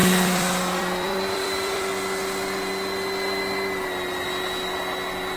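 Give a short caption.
Electric motor and propeller of an E-Flite Carbon-Z Cessna 150 Aerobat RC plane in flight, a steady whine that shifts pitch slightly with the throttle.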